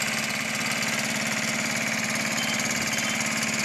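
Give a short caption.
Small ride-on tandem road roller's single-cylinder air-cooled diesel engine running steadily with a loud, even drone.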